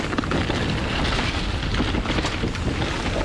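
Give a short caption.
Mountain bike descending a dirt trail, heard from a chest-mounted action camera: steady rumble of the tyres and rattling of the bike, with wind buffeting the microphone.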